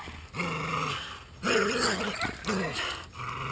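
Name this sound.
dog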